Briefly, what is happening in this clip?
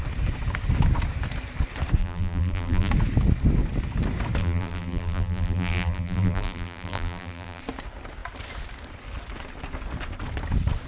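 Mountain bike descending a rough dirt and rock trail: a low wind rumble on the microphone over the clatter of the tyres and bike on the rock, with many sharp knocks and rattles.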